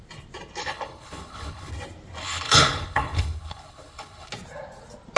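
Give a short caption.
Wire cutters snipping through an electric motor's insulated lead wires.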